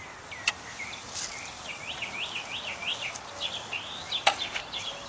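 Songbirds chirping and singing, a run of quick rising-and-falling notes repeated several times a second, over a steady outdoor hiss. Two sharp knocks cut through, one about half a second in and a louder one near the end.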